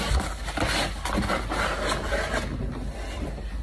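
Soft rubbing with a few light knocks in the first second and a half; no piano notes are played.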